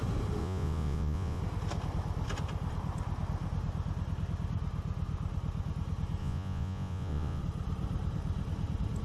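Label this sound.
motorcycle engine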